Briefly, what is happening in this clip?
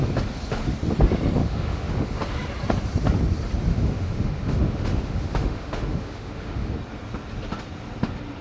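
Carriage of a steam train running along the track, heard from aboard: a steady rumble with the clicks and knocks of the wheels over the rails.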